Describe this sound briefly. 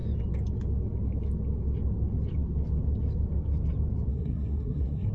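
Soft eating sounds: scattered mouth clicks and chewing over a steady low rumble.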